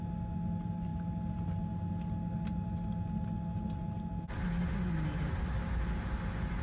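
Boeing 787 cabin noise on the ground: a steady low rumble with a few steady hum tones. About four seconds in it cuts abruptly to a louder, fuller rush.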